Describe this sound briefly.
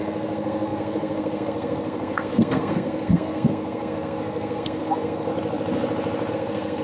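A steady motor hum, like an engine idling.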